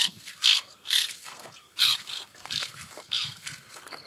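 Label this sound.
birds, wading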